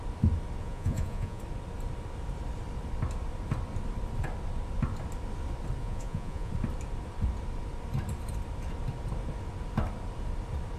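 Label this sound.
FEP film frame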